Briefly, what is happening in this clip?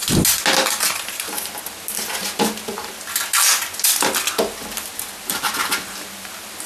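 Masking tape pulled off the roll and torn into strips, with paper pattern sheets rustling as they are handled and pressed onto leather. It comes in several bouts of short, sharp rips and crinkles, with quiet gaps between.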